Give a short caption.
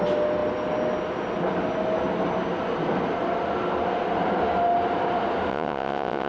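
Kobe City Subway 1000 series car under way, heard from inside: the Hitachi GTO inverter and traction motors whine in several tones that climb slowly as the train gathers speed, over a steady rumble of wheels on rail.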